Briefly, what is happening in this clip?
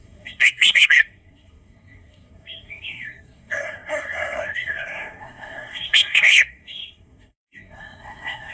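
Red-whiskered bulbul singing.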